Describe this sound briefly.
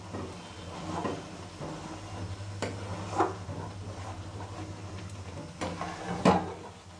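Steel spatula stirring and scraping bubbling milk cream in an aluminium kadai as it cooks down into ghee, with a low sizzle underneath. Irregular scrapes and clinks against the pan.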